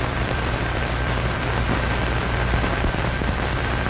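Surface noise of an old 1940s film soundtrack: steady hiss and low hum with scattered crackle, and a couple of sharp clicks about three seconds in.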